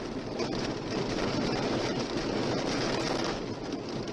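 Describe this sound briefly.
Car tyres running on a gravel road: a steady rushing noise with frequent small ticks of stones.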